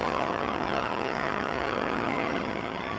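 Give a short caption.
Bulleid Battle of Britain class light Pacific 34067 Tangmere working its train across the harbour viaduct, heard across the water as a steady, even noise with no clear beat.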